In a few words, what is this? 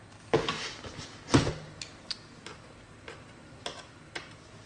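laptop handling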